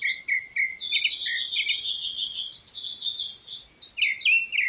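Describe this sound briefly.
Running water, a steady rushing hiss, in several short clips cut one after another; in one of them the rush swells and fades.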